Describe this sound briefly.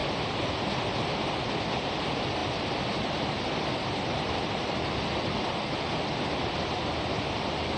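River whitewater rushing steadily through a big rapid, a continuous, even noise of crashing, churning water.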